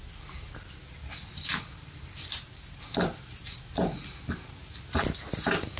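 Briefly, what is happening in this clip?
Kitchen knife cutting and scraping into a whole sole on a wooden cutting board: a series of short, separate strokes.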